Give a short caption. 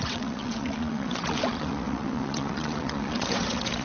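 Hooked common carp splashing and churning the surface close in as it is played toward the landing net, with several sharper splashes over a steady bed of wind on the microphone.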